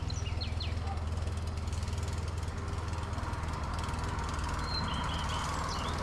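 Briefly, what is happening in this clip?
Outdoor ambience: a low steady hum.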